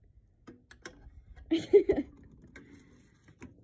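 Clicks and knocks of hands working an analytical balance and handling a porcelain evaporating dish, with a louder short clatter about two seconds in.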